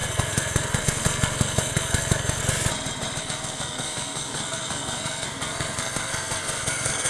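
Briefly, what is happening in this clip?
Suzuki FZ50 moped's small two-stroke single running after a cold start in sub-zero weather, with a steady, fast exhaust beat.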